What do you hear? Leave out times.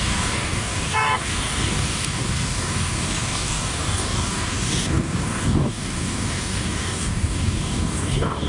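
Motorcycle ride on a rough mountain road: the bike's engine running under a steady rush of wind and road noise.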